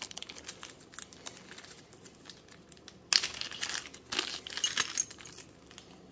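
Small clear plastic zip bags crinkling and crackling as hands open and handle them, with a louder, busier cluster of crinkles from about three to five seconds in.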